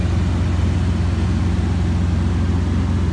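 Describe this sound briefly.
Cabin noise of a Robinson R22 helicopter in cruise flight: the piston engine and rotor make a loud, steady, deep drone that holds unchanged throughout.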